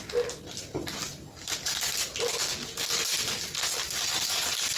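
Plastic biscuit wrapper crinkling with irregular crackles as it is cut and pulled open by hand.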